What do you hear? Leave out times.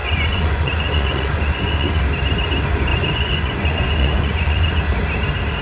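Indian Pacific passenger carriages rolling steadily across a railway bridge.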